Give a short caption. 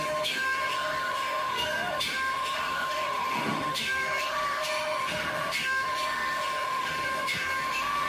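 A steady drone of several held, whistle-like tones over a hiss, unchanging in level, with faint scattered clicks.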